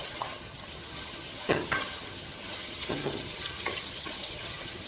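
Sliced onions sizzling as they fry in a pressure cooker, being browned, while a wooden spatula stirs them and knocks and scrapes against the pot a few times, most sharply about two seconds in.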